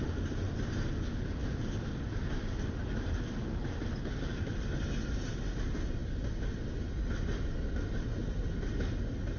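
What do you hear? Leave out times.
A double-stack container freight train rolling past: steel wheels rumbling and clattering on the rails, loud and steady throughout.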